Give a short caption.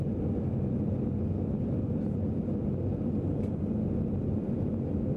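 Steady jet engine and airflow noise inside a jet airliner's cabin during the climb after takeoff, loud and unchanging throughout.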